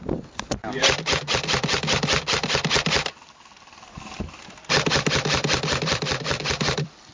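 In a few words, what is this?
airsoft gun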